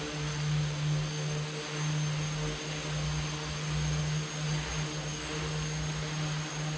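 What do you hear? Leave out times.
Steady hum of a small aircraft's motor and propeller in flight, holding an even pitch with a faint high whine above it and an unsteady low rumble beneath.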